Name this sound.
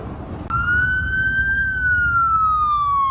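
police siren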